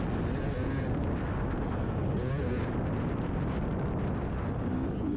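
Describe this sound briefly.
Yamaha YZ250 two-stroke motocross engine revving hard as the bike is ridden, its pitch sweeping up and down over and over.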